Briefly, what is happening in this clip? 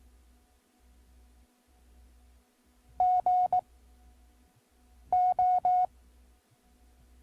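Morse code practice tone from an ARRL training cassette.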